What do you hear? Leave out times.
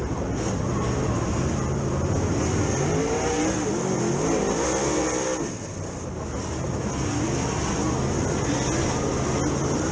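A Super Late Model dirt race car's V8 engine at full racing speed, heard from inside its own cockpit. The engine revs up and falls away again several times as the car goes around the track, with other race cars running close by.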